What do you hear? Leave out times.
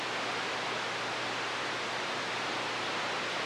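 Steady hiss of static from an RCI-2995DX radio receiver between transmissions, with no station on the channel, over a faint low hum.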